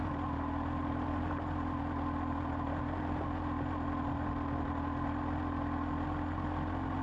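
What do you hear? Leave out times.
Kawasaki Z H2's supercharged 998 cc inline-four running steadily at low, near-constant revs.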